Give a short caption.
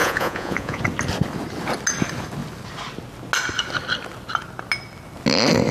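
Small metal parts of a battery cut-off switch being handled: scattered clicks and clinks.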